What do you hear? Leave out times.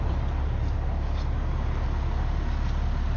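Diesel chip truck's engine running steadily, with scattered light clicks and knocks over it.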